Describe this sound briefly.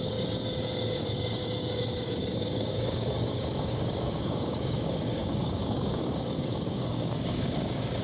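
Mini bike's small engine running as it is ridden.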